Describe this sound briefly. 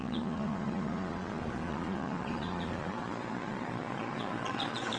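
Steady traffic hum.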